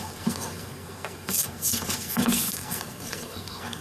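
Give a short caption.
Sliding-blade paper trimmer cutting printed sticker sheets: scraping passes of the blade along its rail, sharp clicks as the rail and sheets are set down, and paper handling, in irregular clusters.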